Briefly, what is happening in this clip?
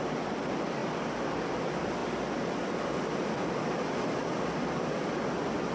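Ocean surf breaking and washing on a beach: a steady, even wash of noise with little rise and fall.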